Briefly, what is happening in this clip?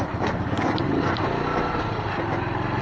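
Keeway Brusco 125 motorcycle's single-cylinder engine running under way, its pitch rising and falling in swells as the throttle is opened and eased, over a steady hiss of wet road and wind.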